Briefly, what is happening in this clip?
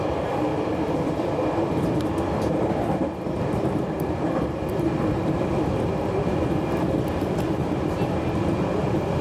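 JR Kyushu 813 series electric train running steadily, heard from just behind the cab: continuous wheel-on-rail and running noise with a faint steady whine and occasional clicks from the track.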